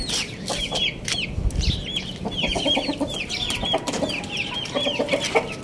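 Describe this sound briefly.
Domestic chickens clucking, over a steady chatter of quick, high-pitched chirps.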